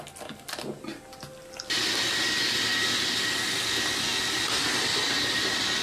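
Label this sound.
appliance motor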